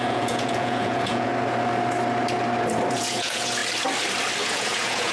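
Water poured from a paint can into a sink, the splashing growing stronger about halfway through, over a steady hum.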